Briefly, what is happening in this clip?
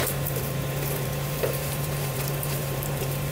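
Three faint clicks from snipping and handling tomato vines, over a steady low hum.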